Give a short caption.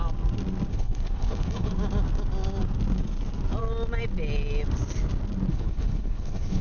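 Inside a moving car: steady low road and engine rumble, with voices talking quietly over it at times.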